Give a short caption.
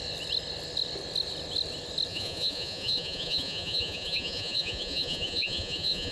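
Night chorus of crickets and other insects.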